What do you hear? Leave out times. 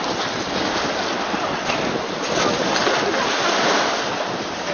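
Steady wind rushing across the microphone.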